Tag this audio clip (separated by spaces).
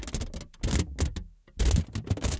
noise rustle thump